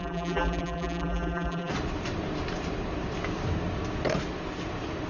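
Sterile surgical gloves being pulled on: faint crinkles of glove and wrapper, then one sharp snap about three-quarters of the way through, over a steady background hum.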